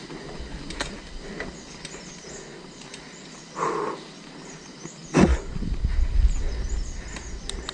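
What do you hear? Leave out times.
Mountain bike ride on a trail.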